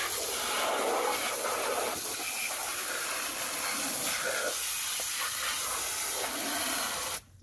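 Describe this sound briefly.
Water jetting from a handheld spray nozzle onto plastic toy vehicles and wet ground, a steady hiss of spray.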